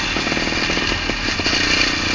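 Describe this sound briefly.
Trials motorcycle engine running as the bike rolls down a loose stone track.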